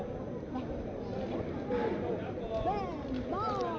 A young mother singing to his son in a little square of the neighbourhood of Gracia. 2008/12/13.12:54 a.m.
Barcelona, Spain